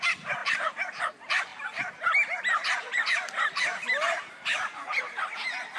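Flyball dogs barking rapidly and without a break, several short barks a second overlapping one another.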